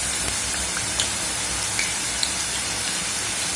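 Dough snacks deep-frying in hot oil, sizzling with a steady hiss and a few small pops.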